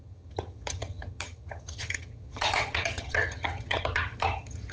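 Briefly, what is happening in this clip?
Thin clear plastic mould being cut with a utility knife and peeled and cracked away from a cast green epoxy block, demoulding the cast.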